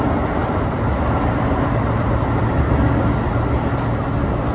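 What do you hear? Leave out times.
Tobu 8000 series electric train running along the line, heard from inside the front car: a steady rumble of wheels on rail and running gear.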